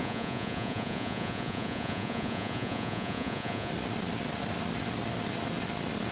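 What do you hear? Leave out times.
Full-scale 3D-printed Rotating Detonation Rocket Engine combustor in steady burn on a test stand: a loud, unbroken rush of exhaust noise with a steady high tone running through it.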